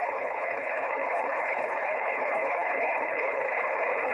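Steady band-noise hiss from the Kenwood TS-480 transceiver's speaker, receiving in USB on the 14 MHz (20 m) band with no station transmitting. The hiss is cut off sharply above and below by the 2.4 kHz SSB receive filter.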